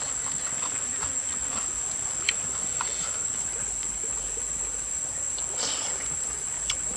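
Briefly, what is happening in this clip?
Insects droning steadily at one high pitch, with scattered short sharp clicks and taps.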